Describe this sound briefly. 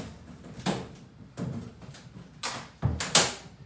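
A shower surround panel being worked into place against the wall framing: irregular knocks, thumps and rubbing as it is pushed and bumped, none of it in a steady rhythm.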